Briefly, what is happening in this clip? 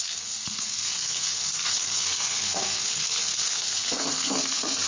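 Oil sizzling and crackling steadily as spice-stuffed, flour-coated mackerel shallow-fry in a frying pan, with a few sharper clicks as the fish are laid in and moved.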